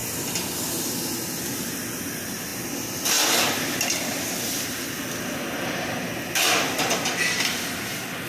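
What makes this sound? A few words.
grill tongs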